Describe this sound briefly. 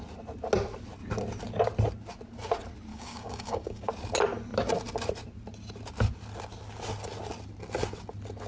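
A steel spanner clinking and clicking against the nut and the aluminium rotor arm as the arm is fitted and tightened onto the swivel of a surface cleaner's rotary head.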